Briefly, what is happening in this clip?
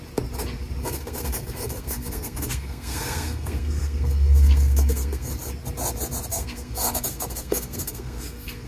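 Faber-Castell Pitt Graphite Matt HB pencil scratching and shading on gray sketchbook paper, faint and irregular strokes.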